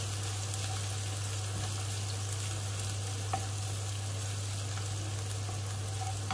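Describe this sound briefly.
Chopped garlic and shallots sizzling steadily in hot oil in a nonstick frying pan, stirred with a wooden spatula, with scattered small clicks and a steady low hum underneath.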